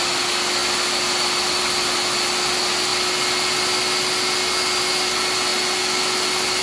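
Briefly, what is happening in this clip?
Ninja food processor motor running steadily with a constant whine, puréeing a chimichurri of herbs, garlic and onion.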